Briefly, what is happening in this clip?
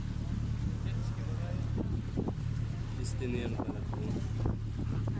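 Outrigger boat's (bangka) engine running with a steady low drone.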